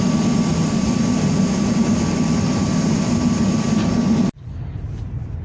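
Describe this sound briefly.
Fuel-fired forced-air space heater running.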